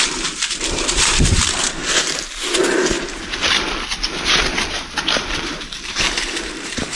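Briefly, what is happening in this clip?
Hiker's footsteps crunching on a dirt forest trail, a continuous run of uneven steps on an uphill climb.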